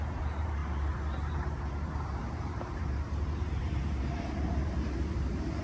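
Steady low rumble and hiss of road traffic in the open air.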